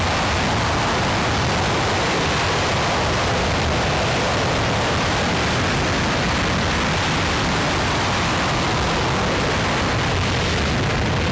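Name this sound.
rocket engine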